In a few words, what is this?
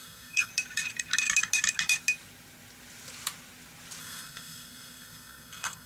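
spoon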